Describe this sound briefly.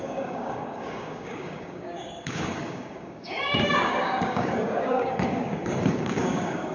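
Basketball dribbling and bouncing on a hardwood court in a large gym.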